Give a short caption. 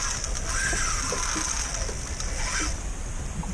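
Steady low rumble of wind and river water around a small fishing boat, with scattered light clicks and knocks.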